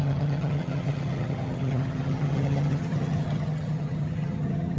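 Tractor engine running steadily at an even pitch, coming in suddenly at full volume: an engine sound laid over the pictures of a plastic push-along toy tractor.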